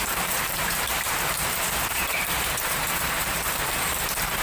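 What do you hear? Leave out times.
Steady light rain, with single drops landing as sharp ticks here and there throughout.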